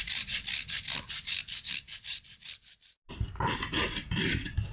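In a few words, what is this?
hand grater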